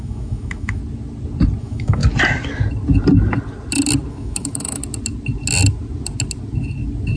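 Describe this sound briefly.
Scattered light clicks and small knocks of an air rifle and its scope being handled while aiming, with a few sharper taps among them.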